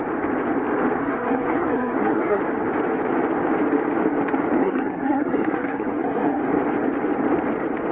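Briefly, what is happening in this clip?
Steady rush of wind and tyre noise from a bicycle ride picked up by a camera mounted on the bike.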